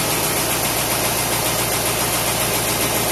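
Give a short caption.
Chrysler HEMI V8 idling steadily on a cold start, its idle settling down.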